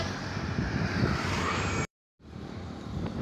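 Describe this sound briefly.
Wind rushing over a phone microphone carried on a moving bicycle, with steady road noise.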